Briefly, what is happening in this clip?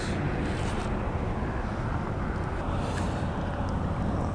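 Steady low wind and water noise around a wading angler.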